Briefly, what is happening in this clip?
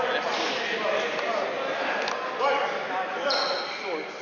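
Basketball dribbling and sneakers squeaking on a gym floor.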